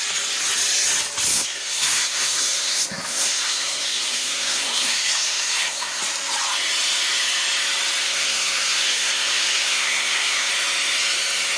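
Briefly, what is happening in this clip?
A machine running steadily, with a loud rush of air and a constant humming tone underneath.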